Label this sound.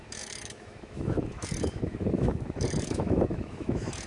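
ratchet wrench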